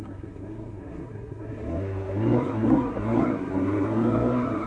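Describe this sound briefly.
Suzuki DR-Z400's single-cylinder four-stroke engine running while riding.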